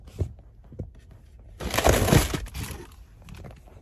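Close-up handling noise: two soft bumps, then a loud burst of rustling about two seconds in as the sleeping bag and camera are moved against the microphone, fading out after a second.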